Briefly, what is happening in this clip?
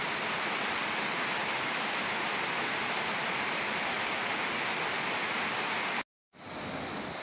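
Waterfalls pouring over rocks into a mountain stream: a steady rush of falling water, broken by four brief silent gaps.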